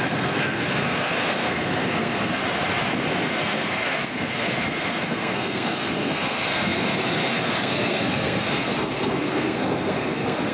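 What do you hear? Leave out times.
F-35 fighter's single jet engine running at taxi power: a steady high whine over a deep rumble.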